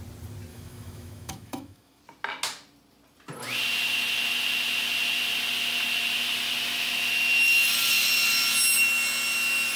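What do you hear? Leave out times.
SawStop table saw switched on, its motor and blade running up to a steady high whine.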